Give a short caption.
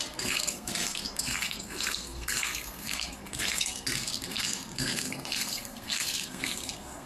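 Raw chicken breast strips being squeezed and mixed by hand in a stainless steel bowl with salt and cooking wine.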